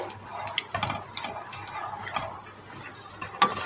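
Fresh sweet corn kernels dry-roasting in a hot nonstick frying pan while a wooden spatula stirs them: scattered, irregular ticks and small pops as the kernels crackle and jump in the heat, with a few louder clicks.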